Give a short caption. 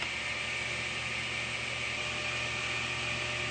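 Steady whir of workshop machinery left running between table-saw cuts.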